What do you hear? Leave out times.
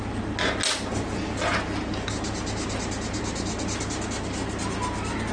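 A paper blending stump rubbing graphite into drawing paper in short repeated strokes, over a steady low hum.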